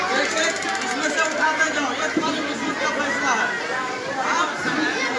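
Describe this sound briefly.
Crowd chatter of children and men: many voices talking over one another in a steady hubbub.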